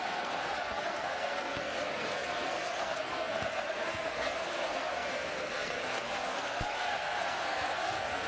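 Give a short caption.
Basketball arena crowd, many voices chanting together in a sound that rises and falls, with a few knocks of the ball bouncing on the court.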